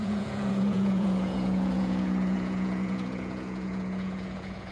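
Diesel truck engine running with a steady low drone, loudest about half a second in, then slowly fading.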